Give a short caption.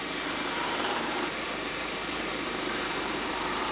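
Wood lathe running while a hand chisel cuts into the spinning wooden blank: a steady scraping hiss that swells with each of several cuts.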